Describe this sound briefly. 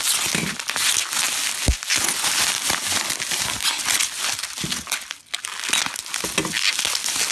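Foam packing peanuts rustling and squeaking and bubble wrap crinkling as hands dig into a box and lift out a bubble-wrapped bottle, in irregular crackling bursts with a few short pauses.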